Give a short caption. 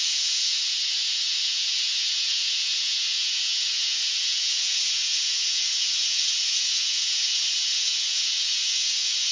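Surya Accent aluminium pressure cooker whistling: steam hisses loudly out from under the weight valve in two long whistles.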